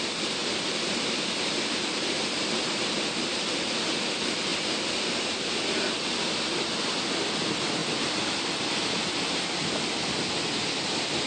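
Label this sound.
waterfall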